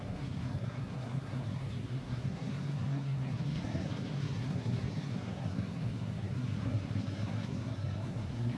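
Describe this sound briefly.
Steady low drone of idling vehicle engines, with indistinct voices of people talking.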